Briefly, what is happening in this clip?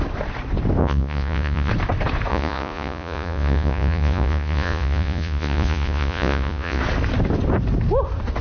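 Wind buffeting an action-camera microphone while a mountain bike rides fast down a rocky dirt trail, with tyres crunching over loose stones and the bike rattling and clattering.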